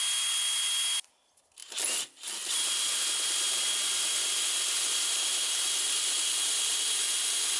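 Cordless drill with a hole saw cutting into a plastic downpipe: a steady high motor whine with cutting noise. It runs briefly, stops about a second in, blips once, then runs steadily again from about two and a half seconds in.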